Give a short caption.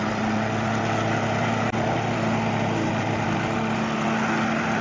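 Walk-behind petrol rotary lawn mower running at a steady, even engine speed while it is pushed over the lawn, cutting grass.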